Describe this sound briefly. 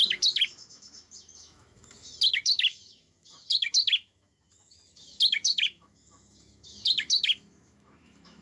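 Bar-winged prinia (ciblek) singing.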